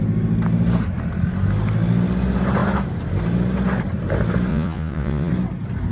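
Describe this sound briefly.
Nissan Patrol's ZD30 3.0-litre four-cylinder turbo-diesel engine pulling the vehicle up a steep rocky off-road track at low speed, its note rising and falling as the throttle changes. A few brief crunching noises from the tyres on rock.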